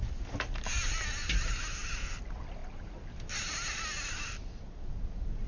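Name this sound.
fishing reel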